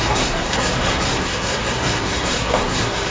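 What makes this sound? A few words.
wire brush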